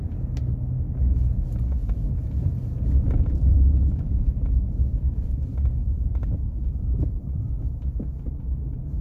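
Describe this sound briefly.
Ford Wildtrak pickup truck driving, its engine and road noise a steady low rumble.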